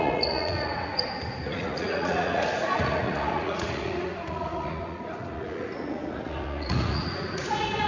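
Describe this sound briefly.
Indoor volleyball being played: the ball slapping off players' hands and arms and bouncing on the court floor, a string of sharp hits at uneven spacing that echo in a large hall.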